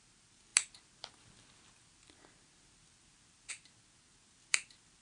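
Small sewing scissors snipping into a shirt's neckline seam allowance: three sharp snips with pauses of one to three seconds between them, and a fainter one just after the first. The snips are clips cut to, but not through, the seam line every inch or so.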